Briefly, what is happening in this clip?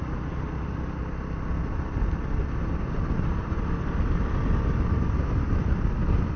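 Suzuki GS 150 motorcycle's single-cylinder four-stroke engine running steadily while riding at a cruising pace, heard from the rider's seat as a continuous low hum.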